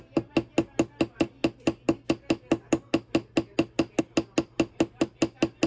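A riveting hammer's cross peen taps a wire rivet through a copper sheet resting on a steel block, spreading the rivet head. It is a rapid, even run of light metal-on-metal strikes, about five a second, each with a short ring.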